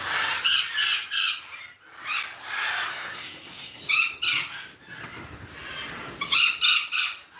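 Parrots squawking: harsh, pitched calls in quick runs of two to four, repeated several times, some sliding in pitch near the end.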